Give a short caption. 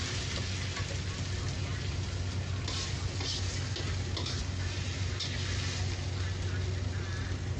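Noodles, egg and greens sizzling in a steel wok while a metal spatula scrapes and clanks against the pan in irregular strokes, over a steady low hum.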